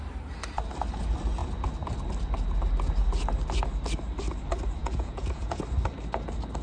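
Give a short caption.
Irregular small clicks and ticks of the heat pump's sheet-metal covers being pressed back on and a Torx screwdriver turning the casing screws home, over a low rumble.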